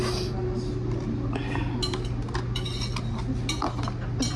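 Dishes and cutlery clinking and knocking on a table, a scatter of short knocks with the sharpest about three and a half seconds in.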